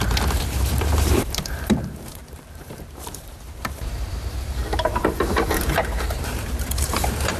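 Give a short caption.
Plastic electrical connectors and wiring being worked loose under a pickup's dashboard: scattered clicks, snaps and rattles of plastic and wire, over a low rumble.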